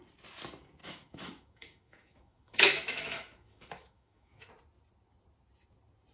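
Clinks and scrapes of a glass jar and a brush being picked up and handled, with the loudest clatter about two and a half seconds in and a few faint ticks after it. Near the end a faint steady hum starts, as the potter's wheel motor begins to turn.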